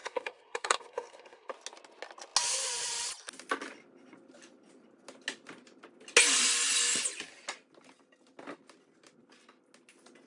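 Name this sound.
miter saw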